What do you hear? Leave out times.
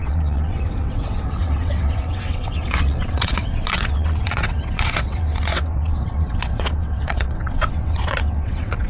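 German Shepherd chewing raw chicken off a paper plate.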